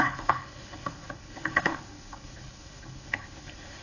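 Light, irregular clicks and taps of a small metal disc brake pad being handled and seated into the Lambretta TV175 brake hub casing, the sharpest just after the start, over a faint steady low hum.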